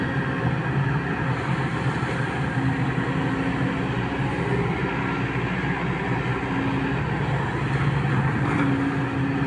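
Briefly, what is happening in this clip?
Kobelco SK200 hydraulic excavator's diesel engine running steadily under working load as the arm and bucket dig in a water-filled canal.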